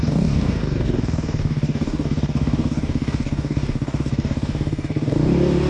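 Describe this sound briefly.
Dirt bike engine running hard under the rider, its revs rising and falling again and again as the throttle is worked.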